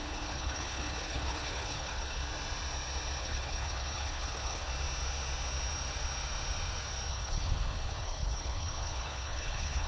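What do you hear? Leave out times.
Align T-Rex 550E electric RC helicopter in flight: the rotor and brushless motor make a steady whine whose pitch sweeps up and down as the helicopter moves about. A low rumble of wind on the microphone lies under it.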